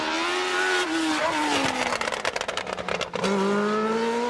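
Lotus 78 Formula One car's Ford-Cosworth DFV V8 at speed: the engine note falls as the car slows, with a run of crackles near the middle, then about three and a half seconds in a lower note climbs steadily as it accelerates.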